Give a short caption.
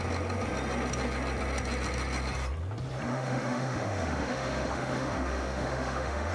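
Drill press boring a large hole through a steel plate clamped in a machine vice: a steady motor hum under the scraping of the bit cutting metal.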